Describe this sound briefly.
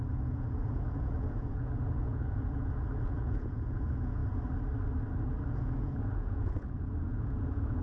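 Wind rushing over a GoPro's microphone on a fast road-bike descent, mixed with the hum of the tyres on the asphalt: a loud, steady rush.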